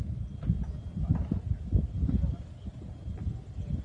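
Wind buffeting an outdoor microphone: an uneven low rumble in gusts, easing a little in the second half.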